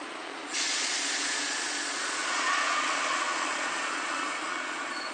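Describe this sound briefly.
MBTA Red Line subway train standing at the platform with a steady hum.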